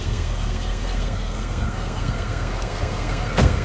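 Ford 289 V8 with a two-barrel carburetor idling steadily through a new dual exhaust. There is a single thump about three and a half seconds in.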